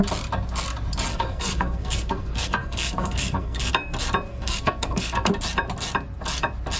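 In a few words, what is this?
ratchet wrench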